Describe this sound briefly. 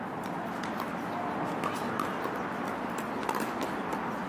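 Pickleball paddles striking plastic pickleballs in rallies.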